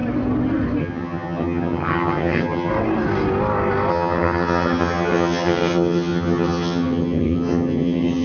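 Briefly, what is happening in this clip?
Autograss saloon car engines revving hard as the cars race round a dirt track.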